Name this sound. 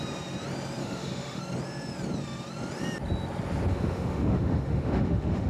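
fishing reel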